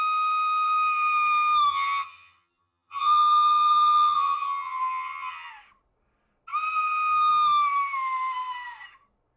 Speech > Solo speech
TOONVox-Blue Snowball Microphone, CU Recorder, Imitation, Woman Scream Nicholas Judy TDC
A recorder imitating a woman screaming.
scream, recorder